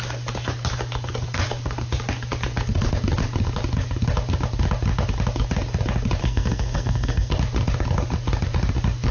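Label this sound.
tapping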